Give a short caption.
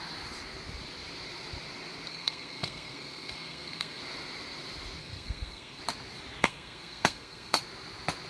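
A wooden stick striking plastic DVD cases again and again.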